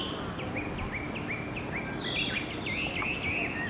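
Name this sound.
bird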